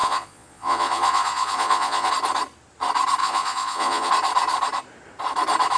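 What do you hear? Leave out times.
An engine valve being hand-lapped into its hardened steel seat with lapping compound.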